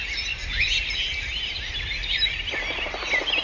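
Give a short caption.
Forest bird chorus: many small birds chirping and twittering at once, short high calls overlapping without a break.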